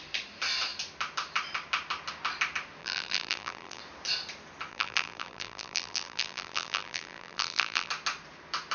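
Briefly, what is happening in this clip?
A spoon clinking and scraping against a ceramic bowl as baby food, broccoli, is stirred.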